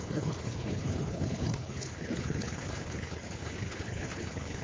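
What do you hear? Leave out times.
Motorcycle engines running as the bikes ride over a rough, stony dirt track, with scattered knocks and rattles as the bike jolts over the stones.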